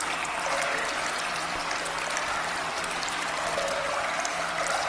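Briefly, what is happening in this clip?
Steady ambience of running water, like a flowing stream.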